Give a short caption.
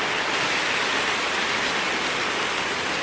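OO gauge model trains running on the layout track.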